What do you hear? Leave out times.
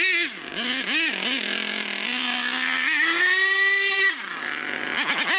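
Small nitro engine of an HPI Savage X 4.6 RC monster truck, revving in quick up-and-down throttle blips.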